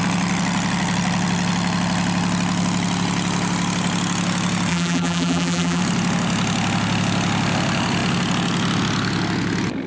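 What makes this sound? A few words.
airplane engine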